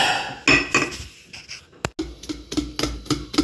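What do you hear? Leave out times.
Metal wire whisk beating waffle batter in a bowl, with melted butter just added. It opens with a loud clatter.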